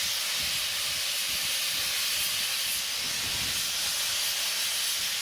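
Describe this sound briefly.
Steam tank locomotive blowing steam from its open cylinder drain cocks as it pulls away.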